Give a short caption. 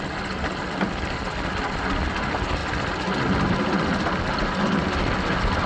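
Motorized railcart running along the rails: a loud, steady engine drone mixed with the rumble of its wheels on the track.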